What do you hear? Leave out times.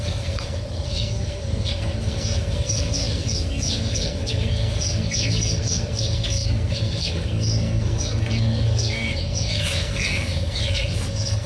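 Small birds chirping and calling, many short high notes throughout.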